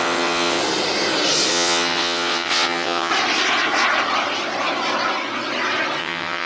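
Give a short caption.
Turbine engine of a large-scale radio-controlled Hawker Hunter model jet flying past: a high whistling whine over a rushing jet noise.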